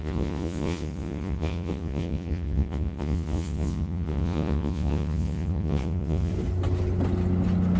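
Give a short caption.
Passenger coaches of an excursion train rolling past close by: wheels clacking over the rail joints, with brief squeals.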